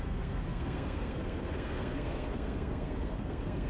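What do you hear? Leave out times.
Freight train of covered hoppers and tank cars rolling past, a steady rumble of steel wheels on rail.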